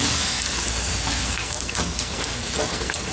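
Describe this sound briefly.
Beetroot puri deep-frying in hot oil, sizzling steadily while a wire spatula presses it down in the wok.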